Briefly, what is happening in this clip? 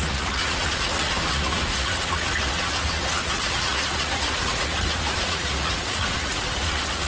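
Steady rain falling.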